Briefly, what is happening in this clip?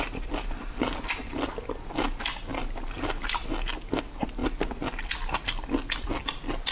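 Close-miked eating sounds: a person biting and chewing chili-dusted food rolls, a steady stream of small crunches and crackles.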